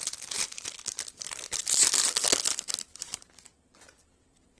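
Foil Yu-Gi-Oh! booster pack wrapper crinkling loudly as it is torn open by hand for about three seconds, then only a few faint rustles.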